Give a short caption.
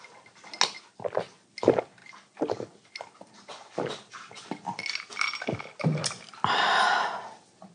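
Two glasses of beer clink together in a toast, with a short ringing note. A run of gulps and swallows follows as both drink the beer.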